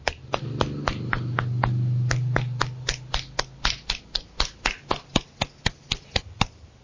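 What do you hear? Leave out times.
Palm slapping the other hand and forearm in Tui Na-style self-massage.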